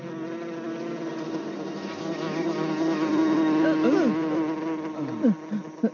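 Loud, wavering buzz of a large flying insect's wings passing close overhead, swelling near the middle, with a few quick swooping rises and falls in pitch.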